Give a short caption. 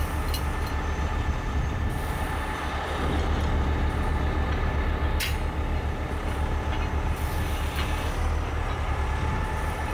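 Diesel engine of a 50-ton rotator tow truck running steadily with a deep drone, powering the boom while it holds a load.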